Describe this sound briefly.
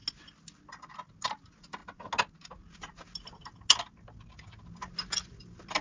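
Metal hand tools clinking and clicking as a wrench works the bumper and winch mounting bolts, in scattered sharp clicks with a few short runs of quick clicking.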